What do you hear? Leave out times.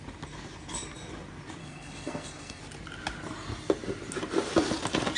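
Cardboard board-game components being handled.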